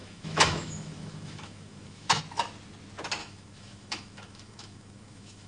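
A door being opened: a handful of sharp clicks and knocks, the loudest with a dull thud about half a second in, then scattered clicks over the next few seconds, over a faint room hum.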